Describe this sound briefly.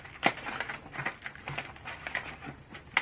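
Crumpled aluminium foil crinkling and heavy paper rustling as hands press the foil into a curved paper horn.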